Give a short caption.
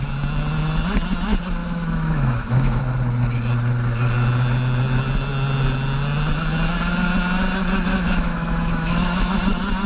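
A TAG racing kart's 125cc single-cylinder two-stroke engine at racing speed, heard from on board: the revs climb along the straights and fall away several times as the driver lifts for corners.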